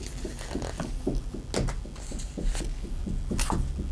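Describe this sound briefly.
Trading cards being handled and flipped through one by one by gloved hands: soft rustling and sliding, with scattered sharp clicks of card edges.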